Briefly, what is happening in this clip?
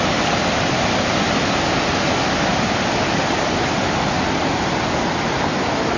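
Water pouring over a dam spillway and rushing through a shallow rocky river: a loud, steady rush that does not let up.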